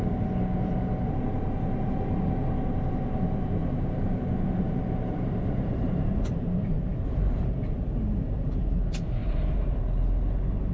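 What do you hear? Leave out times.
Dump truck engine running under way, heard from inside the cab.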